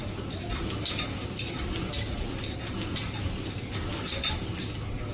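Metal chain of a cable-machine attachment jangling in short light clinks, roughly one or two a second, as tricep pushdown reps are done.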